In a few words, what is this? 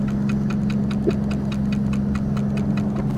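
jet ski engine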